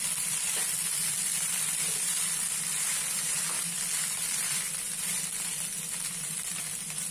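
Poha (flattened rice) sizzling in a hot nonstick pan while a spatula stirs and scrapes through it, with a steady hiss and soft scraping strokes.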